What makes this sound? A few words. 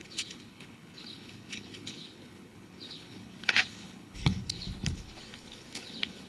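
headlight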